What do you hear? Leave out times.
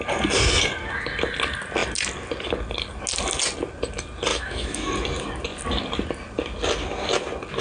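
A person chewing and biting close to the microphone: head cheese and lavash flatbread, with irregular wet mouth clicks and a few sharper crunchy bites scattered through.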